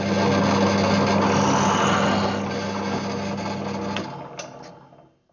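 Drill press running and boring a hole into a wooden block: a steady motor hum under the cutting noise, which is loudest about one and a half seconds in. The hum cuts off about three and a half seconds in and the sound dies away.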